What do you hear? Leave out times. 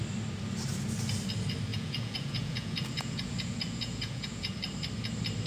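The sound chip of a children's noisy board book plays a clock tick-tocking.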